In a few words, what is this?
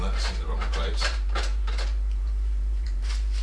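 paintbrush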